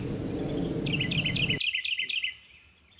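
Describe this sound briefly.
Outdoor ambience.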